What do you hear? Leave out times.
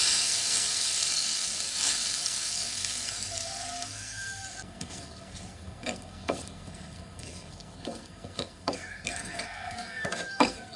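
A stone pestle mashing and stirring chilies on a stone mortar for sambal korek.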